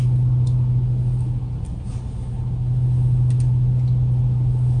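Steady low hum of a car heard from inside the cabin, with a few faint clicks.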